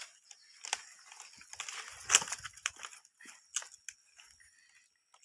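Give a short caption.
Feathers being pulled by hand from a chicken lying on a dry palm frond: irregular tearing and rustling.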